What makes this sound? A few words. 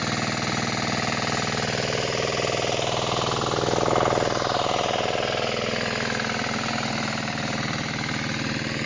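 tractor engine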